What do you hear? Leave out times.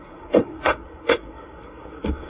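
Light clicks and knocks from handling an electric omelette maker and an egg.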